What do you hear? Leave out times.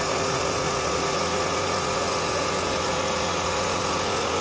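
A small motorised machine running steadily and loudly, like a power tool or pump.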